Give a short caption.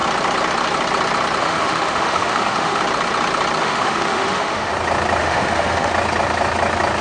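Heavy diesel truck engines idling: a loud, steady mechanical drone.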